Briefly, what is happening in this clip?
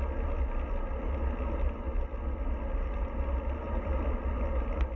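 Steady low rumble of a moving vehicle.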